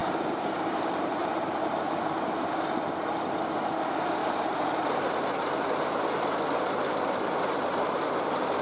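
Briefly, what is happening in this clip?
CLAAS Crop Tiger 30 rice combine harvester running loud and steady while its unloading auger pours grain out.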